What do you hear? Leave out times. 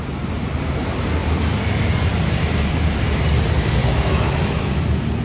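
Road traffic: motor vehicles passing, the engine noise swelling and fading several times.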